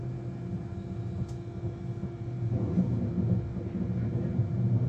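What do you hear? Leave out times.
Interior running noise of a passenger train rolling through a station's tracks.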